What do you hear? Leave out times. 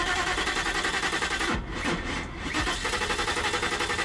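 Mercedes S500's V8 being cranked over by its starter motor in a fast, even pulse.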